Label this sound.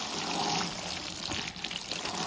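watering can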